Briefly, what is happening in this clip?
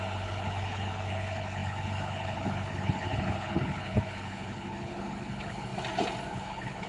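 Komatsu PC75US mini excavator's diesel engine running steadily as it digs and swings.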